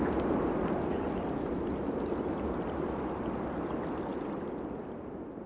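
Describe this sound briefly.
A steady rushing noise like flowing water, slowly fading out.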